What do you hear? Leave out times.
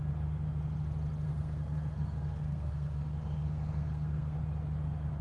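A steady low engine hum, like a vehicle idling, with faint high trilling coming and going above it.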